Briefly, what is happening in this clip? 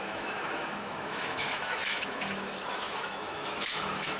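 Crispy fried sev and nimko snacks rustling as handfuls are picked up and dropped into a glass bowl.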